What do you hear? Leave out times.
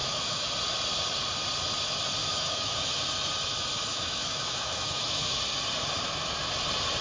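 MD902 Explorer helicopter's twin turbine engines running steadily on the ground with the main rotor turning: an even whine over a strong hiss.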